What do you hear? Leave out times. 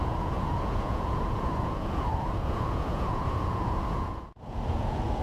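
Motorcycle engine running at highway cruising speed under heavy wind rush.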